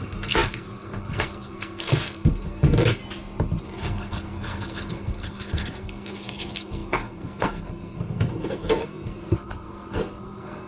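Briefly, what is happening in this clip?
Chef's knife chopping spring onion and red bell pepper on a plastic cutting board: irregular sharp knocks of the blade hitting the board, in quick runs with pauses between.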